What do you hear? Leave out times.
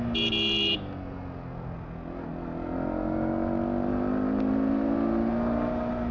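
Sport motorcycle engine pulling through traffic, its pitch climbing in long rises as it accelerates and dropping back as the throttle eases.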